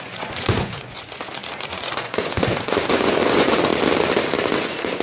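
Aerial fireworks: one sharp bang about a second in, then from about two seconds a dense barrage of rapid bursts and crackling, easing off near the end.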